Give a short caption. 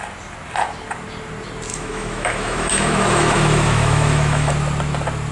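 Small metal motorcycle engine parts clinking and clicking as they are handled.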